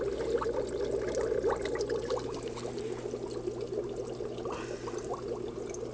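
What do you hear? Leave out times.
Air-driven aquarium sponge filters bubbling.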